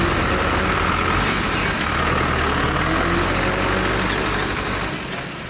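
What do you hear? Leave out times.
Tractor engine running steadily with a deep throb.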